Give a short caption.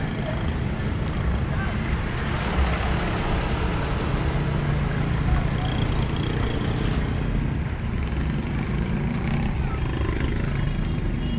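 Steady engine and road noise of a car, heard from inside the cabin while it drives along.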